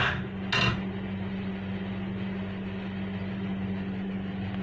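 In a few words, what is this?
spoon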